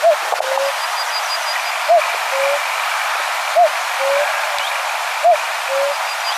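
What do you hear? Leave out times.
Common cuckoo calling its two-note "cuck-oo".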